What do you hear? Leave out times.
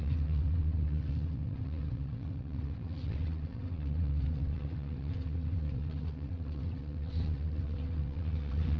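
Double-decker bus heard from the upper deck.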